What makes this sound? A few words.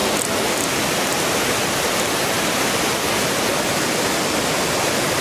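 waterfall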